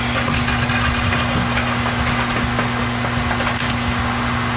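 A pen tracing firmly over paper laid on a wooden board, faint scratching with a few light clicks, over a steady low hum.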